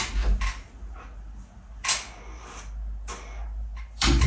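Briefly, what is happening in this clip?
Irregular rustling, clatter and knocks of objects being handled and moved.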